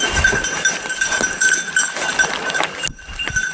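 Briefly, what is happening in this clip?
A hunting dog's bell collar tinkling continuously as the dog ranges through the woods.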